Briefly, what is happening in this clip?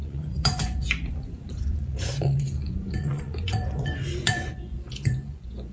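Metal fork and spoon clinking and scraping against a glass bowl of ramen in many short, irregular taps, with chewing in between.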